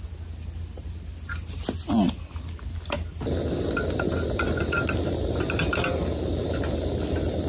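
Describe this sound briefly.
Crickets chirring steadily in one high, even band, with scattered light clicks and taps from the cooking pan and utensils.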